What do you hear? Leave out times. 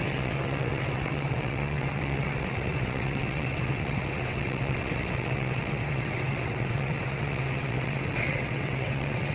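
Steady engine and running noise of a large motor vehicle heard from inside its cabin, a low hum under a noisy rush, with a few brief sharp noises.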